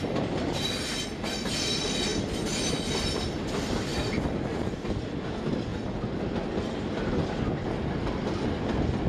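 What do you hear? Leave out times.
PKP Cargo EU07 electric locomotive and a train of open coal wagons passing close by.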